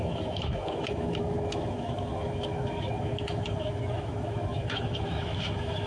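Light, irregular metal clicks and ticks from handling the distributor cap, its spring clips and the ignition leads on a 1929 Ford Model A engine, over a faint steady hum.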